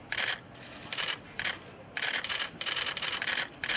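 About half a dozen short bursts of rapid, high clicking, coming in quick succession with brief gaps between them.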